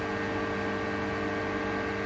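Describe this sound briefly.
Fieldpiece MR45 refrigerant recovery machine running: a steady motor-and-compressor hum with several pitched tones.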